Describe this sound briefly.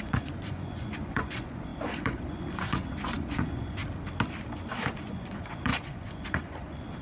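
Basketball being dribbled on asphalt pavement.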